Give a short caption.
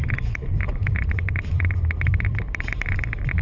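Toyota Tacoma's 2.7-litre four-cylinder engine running steadily as the truck drives over soft sand, heard from inside the cab, with a fast clatter of rattles and knocks over the bumps.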